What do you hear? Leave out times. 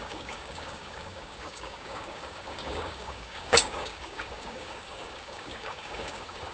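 Canal water flowing over stones, a faint steady rush.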